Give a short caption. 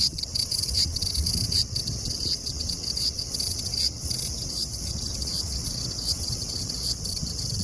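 Large brown cicada (Graptopsaltria nigrofuscata) singing.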